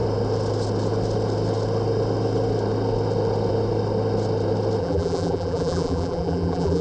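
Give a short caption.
Motorcycle engine running steadily while riding, mixed with wind and road noise.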